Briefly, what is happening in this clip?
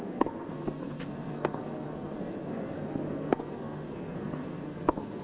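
Tennis ball struck back and forth in a long baseline rally.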